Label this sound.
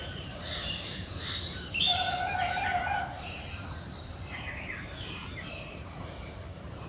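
oriole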